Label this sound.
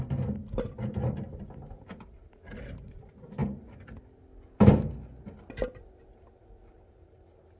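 knock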